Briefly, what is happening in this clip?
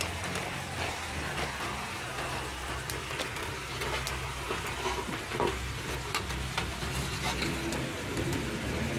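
Duck simmering in a pot of bubbling liquid, with a steady hiss and sputter.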